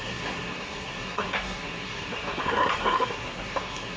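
A few faint clicks and taps of small airsoft parts, a brass inner barrel and a plastic hop-up chamber unit, being handled on a tabletop. Two light clicks come about one and a half seconds in, then a short cluster of small ticks near three seconds.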